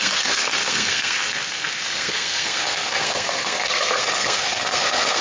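A large T-bone steak searing in hot ghee in a pan, with steady crackling sizzle and spitting fat that is strongest just after it goes in. The heavy spitting comes from the steak having been washed and going into the fat wet.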